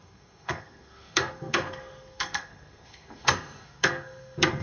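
About eight sharp metallic clicks at uneven spacing, some with a brief ring, from a torque wrench as the connecting rod big-end cap nuts are brought to their first torque stage of about 14 N·m.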